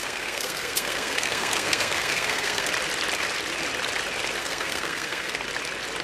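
Crowd applauding, the clapping swelling to its loudest about one and a half seconds in and then carrying on steadily.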